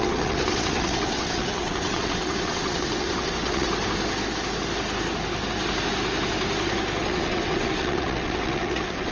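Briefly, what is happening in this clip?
Soybean thresher running steadily under load as armfuls of soybean plants are fed into its drum: a constant mechanical drone that keeps the same level throughout.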